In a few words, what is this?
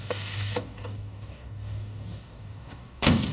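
cabinet door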